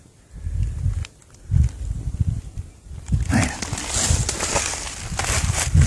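Footsteps in dry leaf litter: a few soft low thumps in the first half, then a louder run of leaf crunching and rustling from about three and a half seconds in.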